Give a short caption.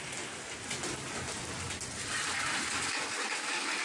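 Hail and heavy rain falling together: a steady rush packed with small ticks as hailstones strike the pavement, shrubs and the house.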